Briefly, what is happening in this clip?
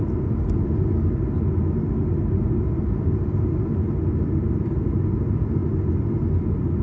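Boeing 737-800 heard from inside the cabin while it taxis on the runway: a steady low rumble of engines and rolling gear.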